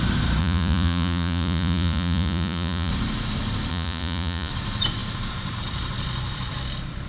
椰油村, Koto island - Small tribes
Small tribes, Traffic Sound, Yang calls